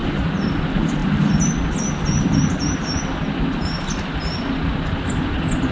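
Small birds chirping faintly in short, high chirps that drop in pitch, with a quick run of them about one and a half to two and a half seconds in, over faint low background noise.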